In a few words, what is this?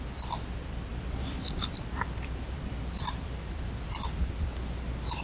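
computer mouse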